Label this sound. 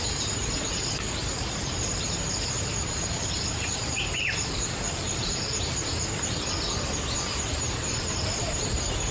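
birds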